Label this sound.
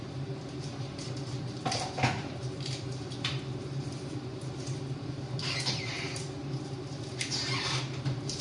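dishes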